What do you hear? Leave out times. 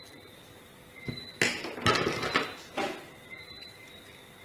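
Light clicks and clatter of small repair tools on a phone and a work table.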